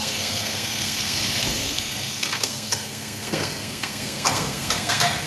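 Meat frying on a flat-top griddle, with a steady sizzle. In the second half, several sharp clacks of metal pans and utensils being handled.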